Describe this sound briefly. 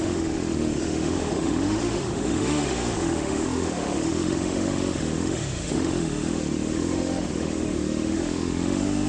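Dirt bike engine revving up and down repeatedly as it is ridden over rough trail, heard close up from the bike being ridden.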